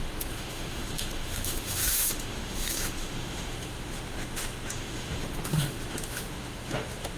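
Close-up eating sounds: a woman biting and chewing crisp roasted seasoned laver (gim), with scattered crisp crackles between soft chewing.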